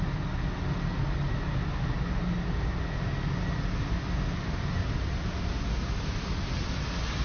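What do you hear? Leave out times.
Steady city street traffic noise.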